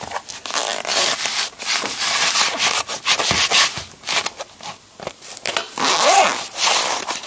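Zip on a small soft fabric meter case being pulled open around the case in a series of short zipping strokes.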